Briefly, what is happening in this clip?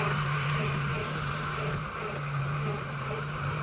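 Fishing boat's engine running steadily underway, a constant low hum, with water rushing along the hull.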